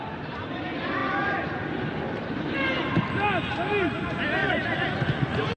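Several voices calling and shouting across a football pitch, picked up by the broadcast's pitch-side microphones, cut off by a brief dropout near the end.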